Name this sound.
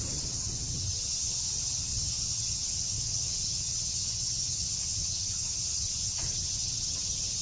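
crow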